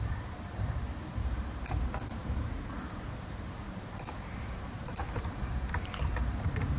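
A handful of sharp, scattered computer mouse and keyboard clicks over a faint low hum.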